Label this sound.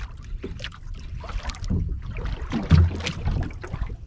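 boat hull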